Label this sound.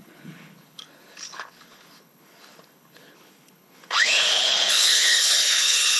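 power saw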